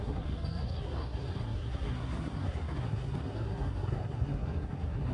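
Loud, steady low rumble of engine and street-traffic noise, with a Yamaha NMAX scooter's small single-cylinder engine idling close by.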